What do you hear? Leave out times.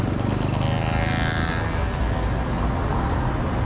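City street traffic.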